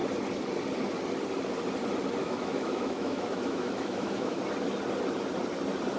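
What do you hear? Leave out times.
Tatra T3SU tram running along the track, heard from inside the car: a steady rumble with a few sharp knocks of the wheels over rail joints.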